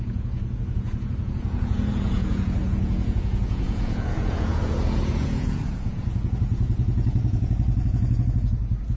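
A motor vehicle's engine running nearby: a steady low rumble, with a passing swell of noise in the middle, and the rumble growing louder near the end.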